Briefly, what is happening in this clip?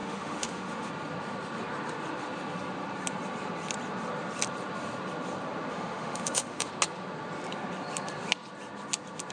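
Steady background hum under faint rubbing and scraping as a protective film skin is handled and smoothed onto a laptop.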